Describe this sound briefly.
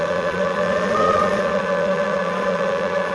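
FPV quadcopter's brushless motors and propellers whining steadily.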